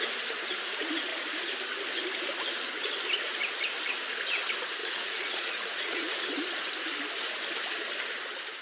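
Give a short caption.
Small waves lapping and trickling at a lake's edge.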